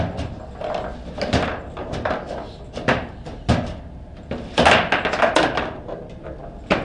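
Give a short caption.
Foosball table in play: irregular flurries of sharp knocks and bangs as the ball is struck by the plastic figures and the rods are slammed and spun, with short quiet gaps between rallies.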